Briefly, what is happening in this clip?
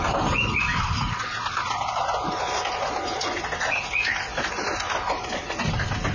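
Cloth rag rubbing and wiping a copper burner tube and its brass nuts: soft scrapes and small clicks, with a few short high chirps scattered through.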